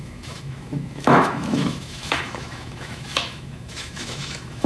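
A metal spoon knocking and scraping against a ceramic bowl while stirring sticky marshmallow slime. There is one loud clack just over half a second in, then lighter knocks about once a second.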